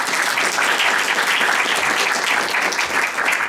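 Audience applauding: many hands clapping in a dense, steady patter that dies away at the very end.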